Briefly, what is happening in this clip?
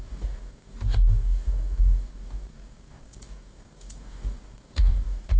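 Computer mouse clicks and keyboard keystrokes at a desk: scattered single clicks.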